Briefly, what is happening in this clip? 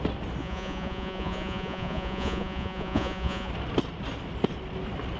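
Class 42 Warship diesel-hydraulic D821's twin Maybach V12 engines running steadily as the locomotive hauls the train, heard from an open coach window behind it, under the rumble of the coaches.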